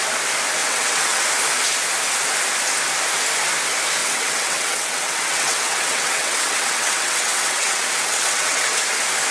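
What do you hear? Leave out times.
Steady rain falling on a ship's mostly metal balcony and railing, the drops rattling on the metal. A few sharper single drop ticks stand out, over a faint low hum.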